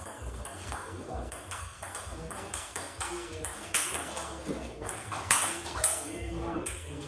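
Table tennis rally: the ball clicking off bats and table in quick alternation, with a few sharper, louder hits in the second half.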